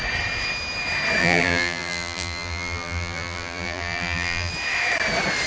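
Air rushing over an unpowered radio-controlled dynamic soaring glider in flight, heard from a camera riding on it, with a thin whistle that drifts up and down in pitch. The rush swells about one and a half seconds in.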